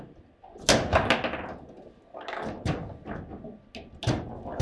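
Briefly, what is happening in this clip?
Table football in play: irregular sharp knocks and thuds as the ball is struck by the figures and bangs into the table walls, with the rods clacking.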